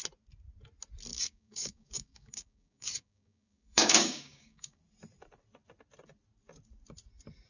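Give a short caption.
Metal hand tools clicking and clattering.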